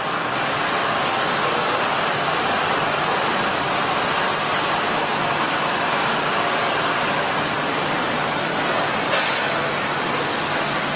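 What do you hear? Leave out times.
Steady whirring machinery noise in a workshop.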